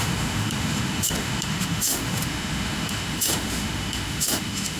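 Ferro rod struck with a striker to throw sparks onto leaf tinder for lighting a fire: about six short rasping scrapes, roughly one a second, with a few fainter ticks between.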